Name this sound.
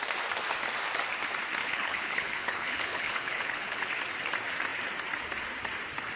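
audience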